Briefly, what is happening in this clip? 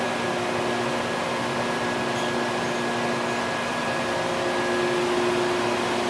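Log-milling machinery running steadily.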